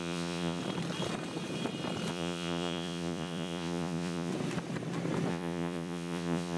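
Motorcycle engines running steadily at speed, with wind buffeting the microphone.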